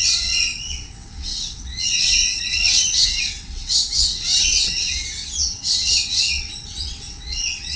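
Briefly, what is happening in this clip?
Several birds calling almost without pause: clusters of rapid, high chirping notes, one after another with short gaps, mixed with some harsher squawks.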